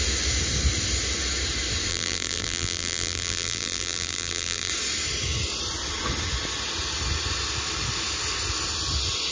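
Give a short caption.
Hitachi diesel-electric locomotive No. 4505 standing with its engine running: a steady hiss over an uneven low rumble, on a trial start after a breakdown.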